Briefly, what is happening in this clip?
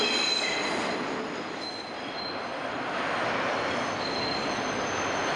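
Subway train's steel wheels squealing steadily as it rounds a very tight curve, over the rumble of the cars on the rails.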